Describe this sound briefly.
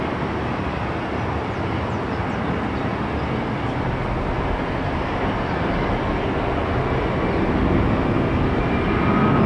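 Boeing 737-800 jet engines.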